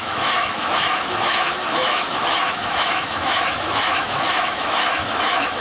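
Fireworks hissing as a set piece sprays sparks: a loud, continuous rushing hiss that pulses evenly about twice a second.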